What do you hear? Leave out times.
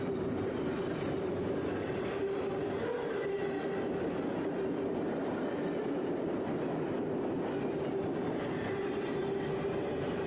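Double-stack intermodal container train rolling past close by: a loud, steady rumble of wheels on rail, with a steady tone running through it.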